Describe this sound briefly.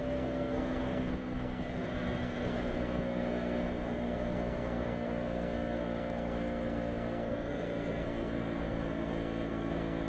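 Vintage Vespa scooter's single-cylinder two-stroke engine running at cruising speed, heard from on board, with a steady rush of wind underneath.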